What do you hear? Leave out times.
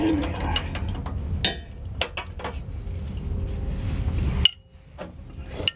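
Metal wrenches clinking and scraping on the fuel filter's line fittings as they are fitted and worked loose, in irregular clicks and knocks over a steady low hum.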